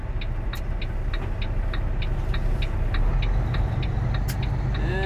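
Semi truck's diesel engine running steadily, heard inside the cab, with the turn-signal indicator ticking about three or four times a second until it stops about two-thirds of the way in.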